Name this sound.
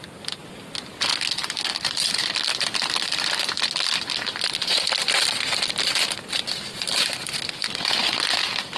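snack bag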